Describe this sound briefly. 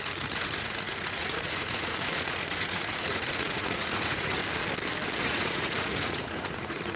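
Weco Andromeda firework fountain hissing steadily as it sprays sparks, in phases.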